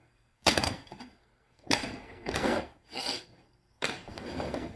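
Plastic battery-cell holder plates handled on a wooden workbench: three sharp clacks as they are set down, each followed by a short rattling scrape.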